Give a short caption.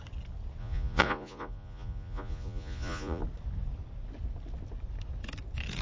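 Fillet knife cutting and scraping along a fish on a cleaning table, in short scrapes with a few sharp clicks.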